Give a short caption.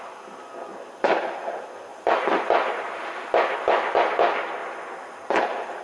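Fireworks going off around a neighbourhood: irregular bangs and firecracker pops, some in quick strings, each trailing off in a long echo.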